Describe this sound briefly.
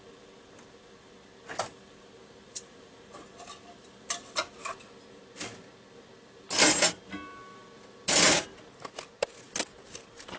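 Dishes being washed at a kitchen sink: the tap runs in short bursts, with repeated clinks and knocks of bowls and pans against the sink.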